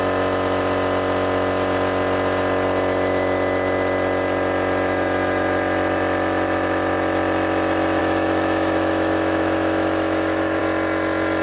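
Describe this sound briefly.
Paint spray gun hissing in about eight short bursts.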